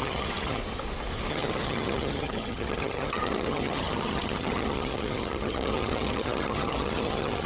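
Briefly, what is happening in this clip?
Mountain bike riding a dirt trail: wind rushing over the microphone and tyres rolling over the ground, with a few sharp clicks and rattles from the bike.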